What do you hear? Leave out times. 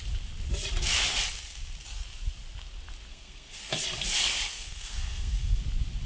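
Fish roe sizzling in a wok while a ladle scoops it out, with three louder swells of sizzling and a low rumble underneath.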